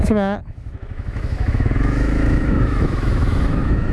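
Motorcycle engine running; it drops back briefly just before a second in, then rises again and holds a steady note for the rest.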